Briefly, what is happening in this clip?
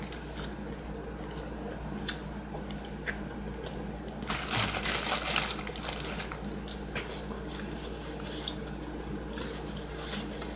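Mouth sounds of a person eating a turkey hoagie close to the microphone: chewing and lip smacks, heard as scattered sharp clicks over a steady low hum.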